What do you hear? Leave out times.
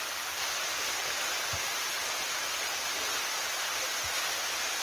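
Small waterfall, a thin stream of water pouring down a steep granite rock face, giving a steady, even rushing hiss.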